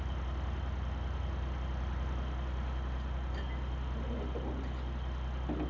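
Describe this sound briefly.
Heavy diesel truck engine idling steadily, with a few sharp clanks and clicks on top.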